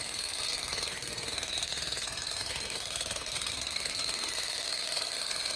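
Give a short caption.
Jackhammer pounding and breaking up rocky ground, running steadily with a couple of brief pauses.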